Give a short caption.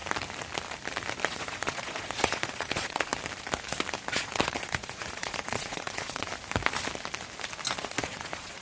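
A steady, even buzzing drone.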